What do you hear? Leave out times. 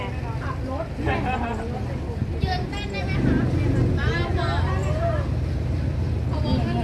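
Boat engine running at a steady low drone, with people's voices talking over it.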